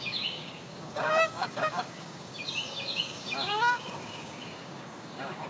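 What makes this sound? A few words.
goose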